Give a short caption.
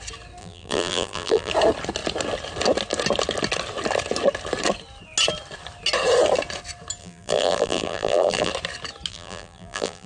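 Metal ladle stirring and scraping inside an aluminium cooking pot, with clinks of a steel bowl against the rim, in several stretches of clattering with short pauses between.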